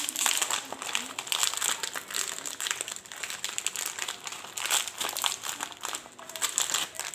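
Crinkly plastic Oreo biscuit wrappers being opened and handled, with dense, irregular crackling throughout as the packets are squeezed and emptied.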